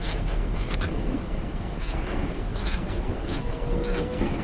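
Scissors snipping yarn as a small yarn pompom is trimmed, with light rustling of the yarn: about seven short, faint, crisp snips spread unevenly.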